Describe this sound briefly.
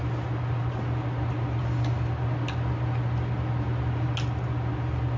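Close-miked chewing of soft stewed meat and vegetables.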